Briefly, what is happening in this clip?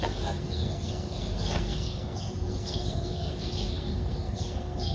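Many small birds chirping and twittering without pause, over a low background rumble and a faint steady hum.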